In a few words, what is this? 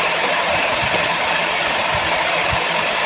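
machine hum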